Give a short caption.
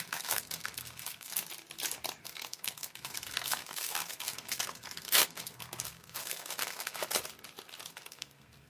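Packet of ginger biscuits being opened by hand: the wrapper crinkles and crackles irregularly.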